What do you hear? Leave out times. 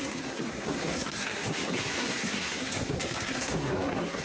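Mountain bike riding down a rough trail: tyres on dirt and rock, with frequent rattles and knocks from the bike, and wind noise on the microphone.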